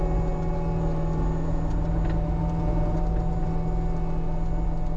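Caterpillar skid steer's diesel engine running steadily under working load as the machine drives and grades, heard from inside the cab as a loud, even drone with a constant hum.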